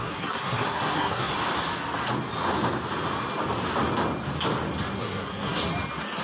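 Diesel engine of a heavily loaded cargo truck running as it rolls slowly past close by, a steady low rumble with a few sharp knocks.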